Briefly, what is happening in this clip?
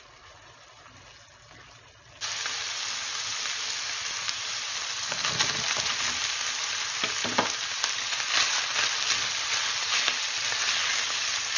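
Ground beef and cherry tomatoes sizzling in a frying pan while a spatula stirs them.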